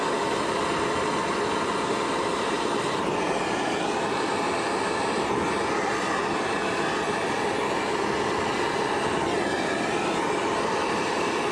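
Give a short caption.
Handheld propane torch burning steadily with a continuous roaring hiss, its tone wavering briefly a few times as the flame is moved.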